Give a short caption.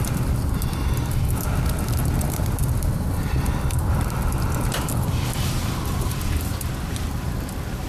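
Wood fire crackling.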